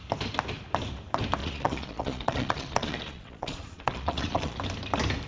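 Chalk tapping and scratching on a blackboard as an equation is written out: a quick, irregular run of sharp taps.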